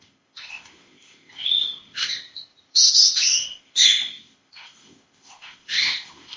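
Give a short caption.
Canary nestlings peeping: short, high cheeps in irregular bursts throughout, mixed with rustling and small knocks as the chicks and their nest cup are handled.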